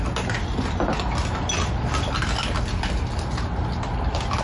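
Raccoons crunching dry kibble: scattered crisp crunches and clicks over a steady low rumble.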